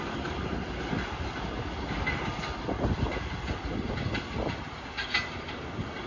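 New York City subway train running on an elevated steel line: a steady rumble with scattered clacks of wheels over the rails, heaviest in the middle.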